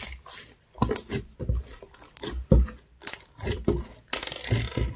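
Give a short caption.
Crunchy slime full of small foam beads being stretched, folded and pressed by hand, crackling and popping irregularly in several bursts with short pauses between.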